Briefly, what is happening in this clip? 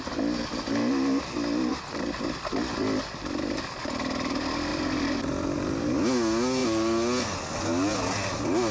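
Dirt bike engine revving up and down in quick, choppy throttle bursts, its pitch wavering rapidly.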